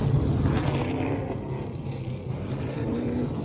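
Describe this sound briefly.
Several stock car engines running as a line of cars passes close by, with engine notes rising in pitch as they go.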